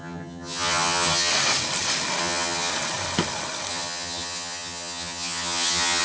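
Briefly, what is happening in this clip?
Seasoned beef liver steaks sizzling in hot oil in a frying pan.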